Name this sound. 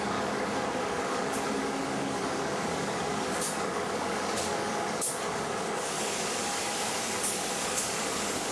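train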